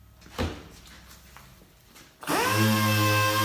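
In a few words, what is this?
orbital sander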